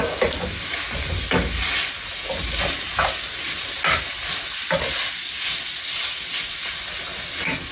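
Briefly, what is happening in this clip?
Ramen noodles and mixed vegetables sizzling in a stainless-steel frying pan as they are stirred and tossed: a steady frying hiss with frequent sharp clicks and scrapes of the utensil against the pan.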